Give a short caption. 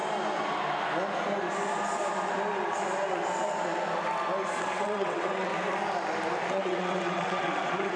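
Crowd of swimmers' team-mates and spectators cheering and shouting on racing swimmers, many voices yelling over one another, loud and steady throughout.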